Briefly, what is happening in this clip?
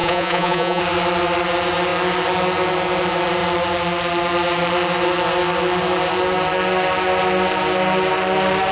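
Tarot X8 octacopter's eight motors spinning DJI 1552 propellers while it hovers: a steady, many-toned propeller hum whose pitch wavers slowly up and down.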